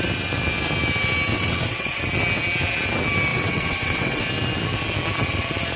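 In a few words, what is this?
angle grinder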